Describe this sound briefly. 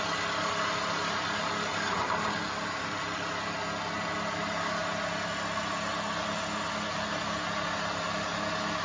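Small automatic CNC wood-turning lathe running.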